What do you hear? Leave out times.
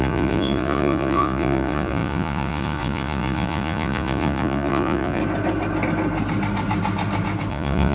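Electric potato peeling machine running steadily, with potatoes tumbling in its steel drum.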